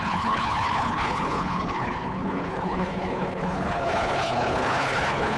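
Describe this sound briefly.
Drift car engine held at high revs while the tyres squeal and skid through a sustained drift, the engine pitch wavering up and down.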